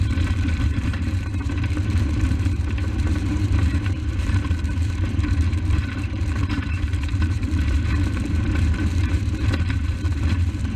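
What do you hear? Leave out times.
Steady low rumble of a small soapbox-style cart's wheels rolling on asphalt, mixed with wind buffeting the onboard microphone, with a few brief knocks from jolts over the road.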